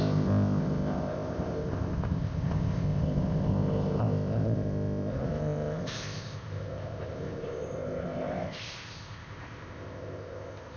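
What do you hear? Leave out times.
Several cars pull away one after another, including a Porsche Boxster and two BMWs (a 3 Series saloon and a 1 Series coupé). Each engine revs up and drops in pitch through the gears as it passes and fades.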